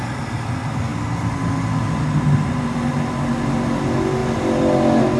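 Gas pack's induced-draft (inducer) motor running with a steady hum that gets louder through the second half. The furnace is stopped on a pressure switch fault: the inducer runs but the pressure switch will not close, because its port is clogged.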